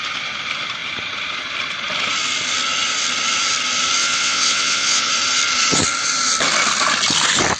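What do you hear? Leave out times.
Motorized Plarail toy train engines running: a steady whine of small motors and gears with a rattle of wheels on plastic track.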